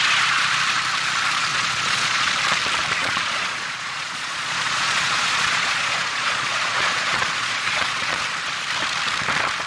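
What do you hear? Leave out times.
Motorcycle engine running steadily under way, heard from the seat, mixed with steady rush of wind and road noise.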